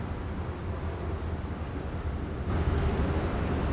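Steady low background hum and rumble, with a slightly louder stretch of hiss about three seconds in.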